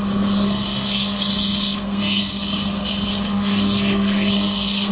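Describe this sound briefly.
Rough opal being ground on the wet wheel of a water-fed lapidary grinding machine.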